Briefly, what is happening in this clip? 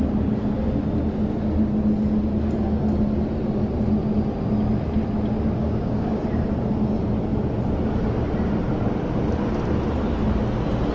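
MTR Kwun Tong Line electric train pulling out of an underground station, heard through glass platform screen doors. It makes a steady low rumble, and a faint whine rises in pitch as it picks up speed.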